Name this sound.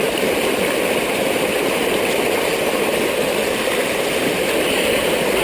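rushing water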